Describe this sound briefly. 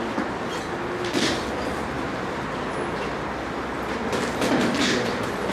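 Boxing gloves landing punches during sparring.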